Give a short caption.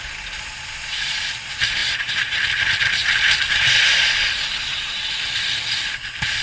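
Wind rushing over the camera microphone, mixed with the steady hiss and scrape of edges sliding over packed snow on a ski run. It swells and fades as the rider speeds up and carves.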